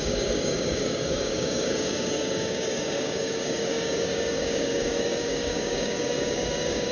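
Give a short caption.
Micro gas turbine jet engine running on kerosene: a steady rushing roar with a whine that rises slowly in pitch as the engine spools up.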